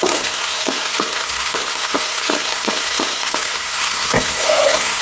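Nasi goreng sizzling in a frying pan while a slotted spatula stirs and turns it, the spatula knocking against the pan about twice a second.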